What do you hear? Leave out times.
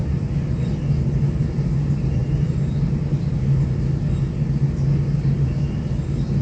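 Steady low hum with a rumble underneath.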